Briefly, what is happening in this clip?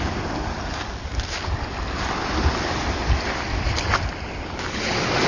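Small Baltic Sea waves breaking and washing up a pebbly shore.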